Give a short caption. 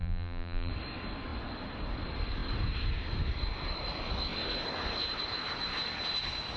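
Boeing 727's three JT8D turbofan jet engines on landing approach.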